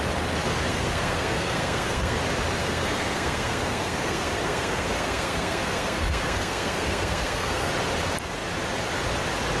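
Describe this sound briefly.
Heavy rain falling steadily on forest foliage as an even hiss, with strong wind. A few brief low thumps of wind buffeting the microphone.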